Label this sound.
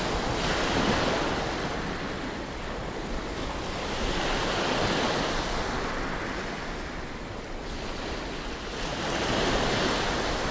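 sea waves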